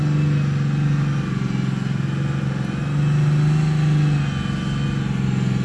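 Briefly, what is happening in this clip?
Jeep-bodied rock-crawler buggy's engine working up a steep slickrock climb. It runs at low revs with the pitch drifting up and down and grows louder as the buggy approaches.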